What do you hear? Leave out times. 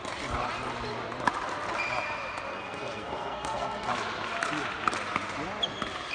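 Pickleball paddles hitting a plastic pickleball in rallies: a series of sharp pops at irregular intervals, over indistinct voices from the surrounding courts.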